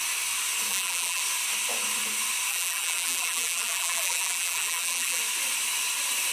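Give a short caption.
Steam hissing steadily from the safety valve of a small narrow-gauge steam locomotive as it blows off, a sign that the boiler is at full working pressure.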